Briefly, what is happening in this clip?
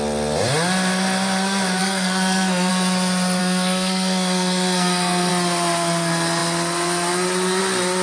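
Stihl chainsaw running at high revs as it makes a vertical plunge cut through a large eucalyptus log, guided by a homemade Alaskan chainsaw mill.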